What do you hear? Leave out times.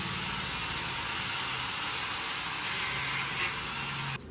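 Power tool cutting metal stock.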